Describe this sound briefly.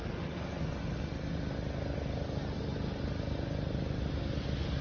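Jet aircraft engines running.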